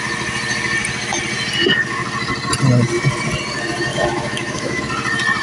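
Low steady machinery hum with a faint steady high whine, and a few light clicks as multimeter test probes are worked into the pins of a wiring connector.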